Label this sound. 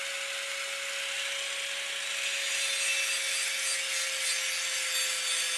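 angle grinder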